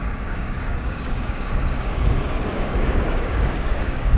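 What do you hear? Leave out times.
A tractor engine running steadily, mixed with waves washing onto the shore and wind on the microphone.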